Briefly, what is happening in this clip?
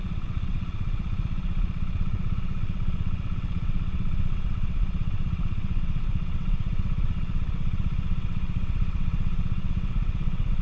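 Buell motorcycle engine idling steadily.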